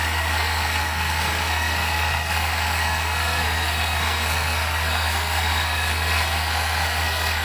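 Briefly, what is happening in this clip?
Mitsubishi motor grader's diesel engine running steadily as it spreads and levels gravel, easing off slightly as the machine pulls away.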